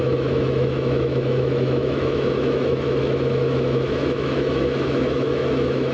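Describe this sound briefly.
Countertop blender running at a steady speed, puréeing a thick fruit smoothie, its motor giving a loud, even hum.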